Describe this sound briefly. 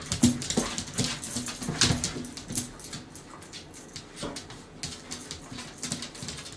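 Corgi-husky mix dog whining, with clicking and high metallic jingling as it moves.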